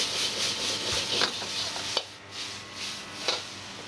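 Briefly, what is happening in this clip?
Fried rice being stir-fried in a wok: a metal ladle clanks and scrapes against the wok in quick irregular strikes over a steady low hum.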